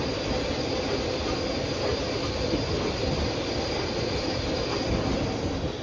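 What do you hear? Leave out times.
Metal lathe turning a cast timing-gear blank: the cutting tool scrapes steadily across the face of the spinning casting over the lathe's running gear.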